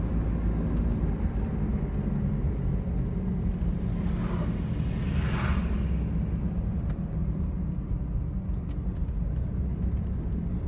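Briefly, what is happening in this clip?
Vehicle engine running steadily with road rumble as it drives along, heard from on board.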